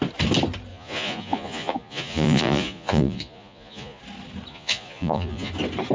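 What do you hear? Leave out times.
Hand tools working the wooden formwork off a concrete foundation footing.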